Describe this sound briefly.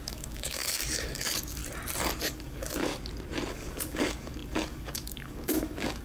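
Close-miked bites and chewing of crispy fried chicken with cheese sauce: crunching of the breaded crust comes in irregular clusters, with one especially sharp crunch late on.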